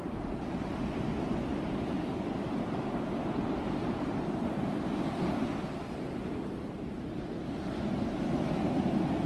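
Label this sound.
wind and waves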